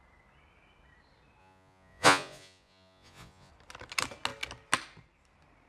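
Webley Mastiff .22 pre-charged pneumatic air rifle firing a single shot, a sharp crack about two seconds in. It is followed by a quick run of clicks as the rifle's action is worked to load the next pellet.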